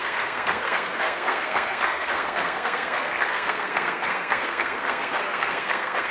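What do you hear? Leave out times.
Audience and orchestra members applauding: dense, steady clapping.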